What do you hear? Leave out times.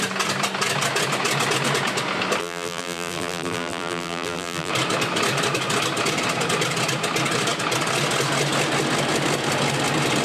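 Radial engine of a Mitsubishi Zero replica being started after re-assembly: the starter's whine rises as it cranks.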